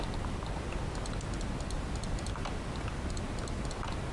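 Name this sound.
computer mouse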